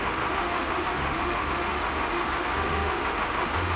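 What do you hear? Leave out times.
Tractor engine running steadily.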